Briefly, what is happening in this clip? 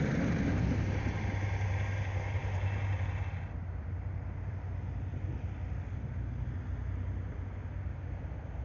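Tatra T3 tram approaching and passing.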